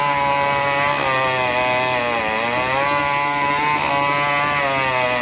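New West 070 two-stroke chainsaw with a 36-inch bar running at full throttle while ripping a coconut log lengthwise. Its pitch sags under load a few times and picks back up.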